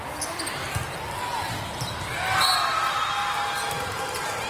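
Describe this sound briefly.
Din of a busy volleyball hall: players and spectators calling out across several courts, volleyballs being hit and bouncing, with short high shoe squeaks on the court floor, all echoing in the big hall.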